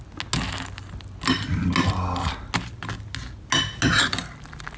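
Metal spoon stirring cereal in milk in a bowl, with a few sharp clinks of the spoon against the bowl.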